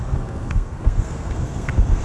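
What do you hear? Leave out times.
Wind buffeting a microphone during a tandem paraglider flight, a steady low rumble.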